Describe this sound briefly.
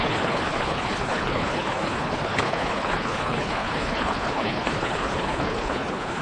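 Rushing mountain river: a steady, even rush of white water.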